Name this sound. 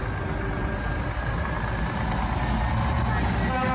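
truck horn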